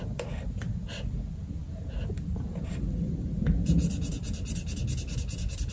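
Felt-tip marker colouring in a square on a paper savings-challenge card: faint scratchy marker strokes, turning into rapid back-and-forth scribbling about four seconds in.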